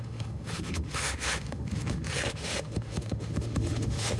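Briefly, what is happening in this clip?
Asphalt 3-tab shingles being pried and peeled up by hand: irregular scraping and rubbing of the gritty shingle surface.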